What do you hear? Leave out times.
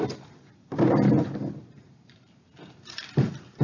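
Handling sounds of a paper craft on a tabletop.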